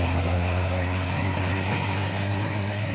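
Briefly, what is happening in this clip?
Heavy Isuzu box truck's diesel engine running at steady revs as it climbs past, fading as it pulls away up the hill.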